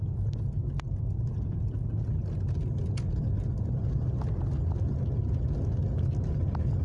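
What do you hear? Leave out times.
Car being driven, heard from inside the cabin.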